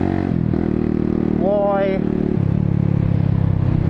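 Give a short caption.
Engine of a 125cc motorcycle running steadily under way.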